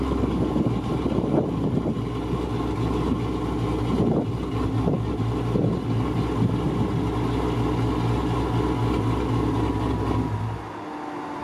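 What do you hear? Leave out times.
Pontiac G8 GT's V8 engine running at a fairly steady speed, with a faint whine slowly falling in pitch.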